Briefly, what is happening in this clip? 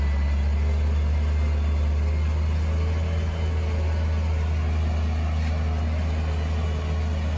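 Heavy dump truck's diesel engine running with a steady low drone as the truck drives through mud.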